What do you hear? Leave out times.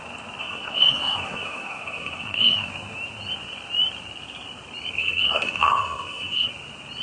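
Night chorus of frogs: many overlapping high-pitched chirping calls repeating without pause.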